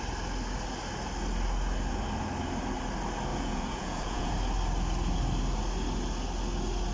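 Class 185 diesel multiple unit running past, its underfloor Cummins diesel engines humming steadily over the rumble of wheels on rail.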